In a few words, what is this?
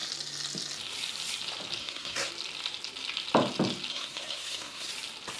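frying pan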